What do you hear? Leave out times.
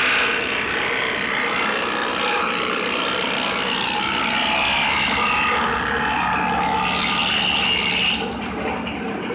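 Small forage chopper running, its spinning blades shredding bundles of grass stalks fed into the hopper.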